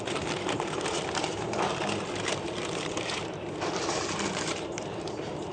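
Paper wrapper crinkling and rustling as it is peeled back from a chicken shawarma wrap, in two spells, over a steady background hum.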